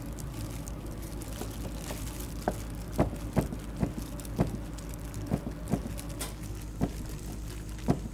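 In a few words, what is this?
cooking utensils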